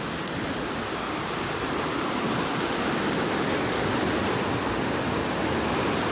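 A creek running close by, a steady rush of babbling water that grows a little louder as it goes on.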